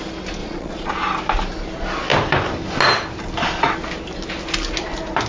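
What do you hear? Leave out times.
Spoon scraping and clinking against a glass baking dish as brownie batter is spread out evenly, with a few sharp clicks scattered through.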